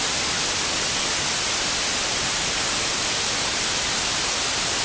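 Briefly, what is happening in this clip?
Steady, unbroken static hiss, brighter in the treble, at an even level.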